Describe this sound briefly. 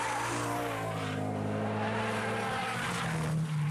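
Sports car engines revving hard as cars are driven fast through a corner, with tyres skidding and squealing.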